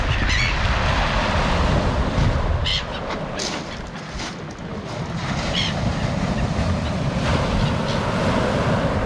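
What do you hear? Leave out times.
A flock of gulls calling in short, scattered squawks, bunched in two spells, over steady breaking surf on a pebble shore.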